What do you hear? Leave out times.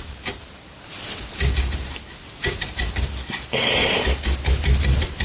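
Hand chisel paring the wood of a gunstock: faint, irregular clicks and short scrapes.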